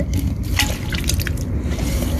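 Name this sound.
water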